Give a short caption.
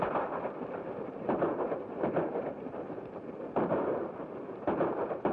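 Gunfire in a shoot-out: a string of loud shots at irregular intervals.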